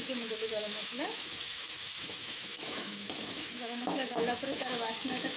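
Spiced tomato-onion masala sizzling in oil in an aluminium kadai, with a metal spatula stirring and scraping against the pan now and then. The masala is being fried until the oil separates.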